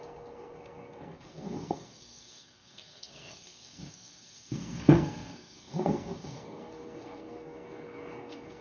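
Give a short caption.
Water running from a tap into a kitchen sink.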